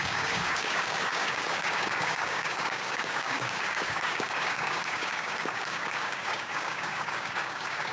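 Audience applauding, starting abruptly and easing off slightly near the end.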